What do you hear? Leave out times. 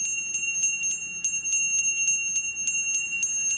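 Small hand bell rung continuously by hand.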